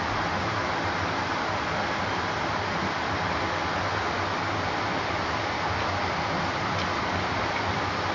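A steady, even hiss of background noise, with no distinct sound standing out.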